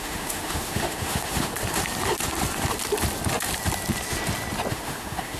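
Hoofbeats of a horse cantering on a sand arena surface, a steady run of soft thuds and knocks.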